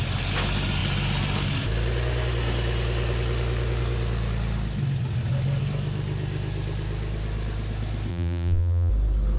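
Jeep Cherokee XJ engine running steadily at low revs as it crawls down a steep slickrock wall. Near the end the hum becomes louder and deeper, heard from inside the cab.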